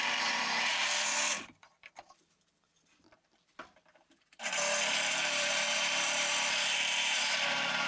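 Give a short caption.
Benchtop drill press running and boring through laminated plywood.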